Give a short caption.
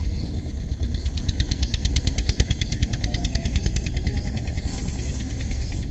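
Outdoor field ambience: a low steady rumble.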